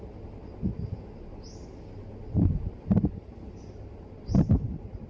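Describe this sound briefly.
A bird chirping.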